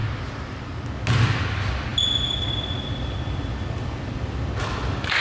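A basketball thudding on a gym court, twice about a second apart, over the low rumble of a large hall. About two seconds in, a thin high tone rings out and fades away over a second or so.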